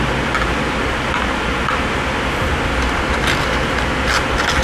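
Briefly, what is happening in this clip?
Hands handling packaging.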